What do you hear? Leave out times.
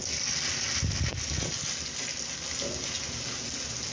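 Coriander-and-gram-flour batter sizzling as it shallow-fries in hot oil in a nonstick pan.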